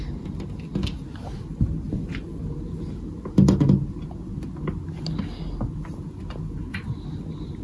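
Light, scattered taps on a window pane, with a louder cluster of knocks about three and a half seconds in.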